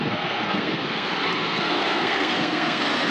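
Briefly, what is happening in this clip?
Antonov An-225's six Ivchenko D-18T turbofan engines on landing approach, passing low overhead.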